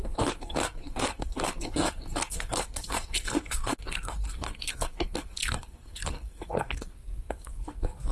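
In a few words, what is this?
chewing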